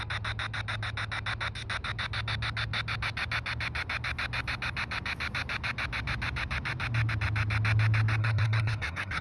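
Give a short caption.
Handheld spirit box sweeping rapidly through FM radio stations.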